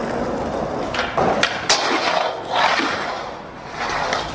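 Skateboard wheels rolling on a hard surface, with two sharp clacks of the board about a second and a half to two seconds in, then more rolling.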